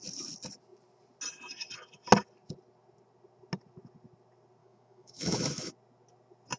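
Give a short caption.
Pliers gripping and working the wires and solder lugs of an old radio chassis to pull out a capacitor.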